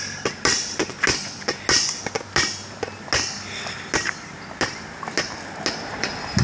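A toddler's footsteps on a concrete driveway: small shoes tapping with sharp clicks at an uneven pace, about one or two a second. A brief low rumble comes near the end.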